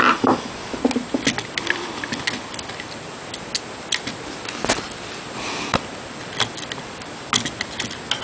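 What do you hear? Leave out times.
Irregular small clicks and taps of a screwdriver and hands working at screws on a battery charger's circuit board.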